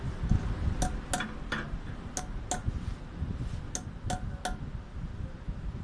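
Ball-peen hammer tapping metal at the wire-mounting head of a carding machine's taker-in roller while the metallic wire is fitted. About ten light, sharp, ringing taps, mostly in quick pairs, with short gaps between the groups.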